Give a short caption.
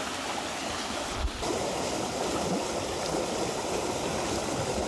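Fast ebb-tide current rushing through a narrow mangrove creek in a steady churning rush of water, the outflow of a new-moon spring tide.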